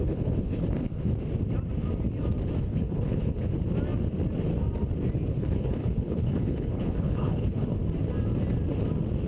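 Honda Gold Wing touring motorcycle cruising at highway speed: steady wind rush buffeting the microphone, with engine and road noise underneath.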